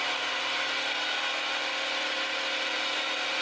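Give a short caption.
Güde GADH 200 jointer-planer.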